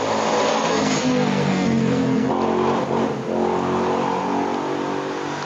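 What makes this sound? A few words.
vehicle engine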